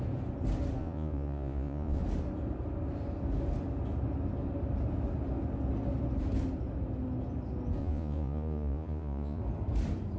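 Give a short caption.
Inside the passenger cabin of a V3A-93 articulated tram in motion: a steady low rumble of wheels on rail.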